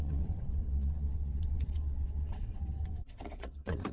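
Car engine running with a loud low rumble and a faint steady whine; about three seconds in the rumble drops and several sharp clicks and knocks follow.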